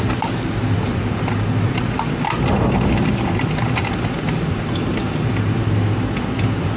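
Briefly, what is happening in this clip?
Hand screwdriver turning the head-plate screws of an Invacare oxygen-concentrator compressor, with many small clicks and metal ticks of bit and screws, over a steady low hum.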